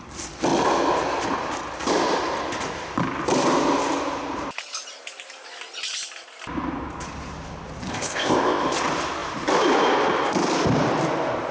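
Tennis balls struck by rackets in a rally, a hit about every second and a half in two runs of three. Each hit rings on in a large reverberant hall over a loud rushing noise.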